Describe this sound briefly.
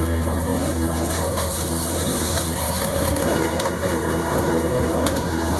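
Kubota SVL90-2 compact track loader's diesel engine running steadily under load while its Fecon forestry mulcher head spins and chews through brush and saplings, with occasional cracks of splintering wood.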